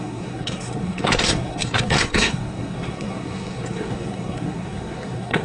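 A quick run of five or six sharp clicks and knocks about a second in, with one more near the end: the plastic housing of a refrigerator ice maker module and the pliers jammed in it knocking as they are handled. A steady low electrical hum runs underneath.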